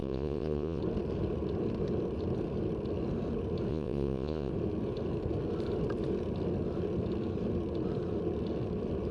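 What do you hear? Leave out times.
Steady wind and road rumble on a handlebar-mounted action camera as a road bike climbs at about 20 km/h.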